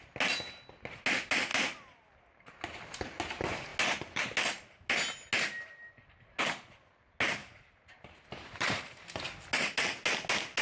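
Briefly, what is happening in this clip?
Handgun fired in rapid strings, the shots mostly in quick pairs and clusters.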